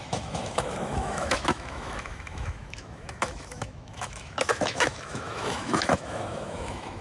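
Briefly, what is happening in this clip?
Skateboard urethane wheels rolling on concrete, broken by a dozen or so sharp clacks and knocks as the board's tail pops and the board lands on concrete during repeated nose manual attempts.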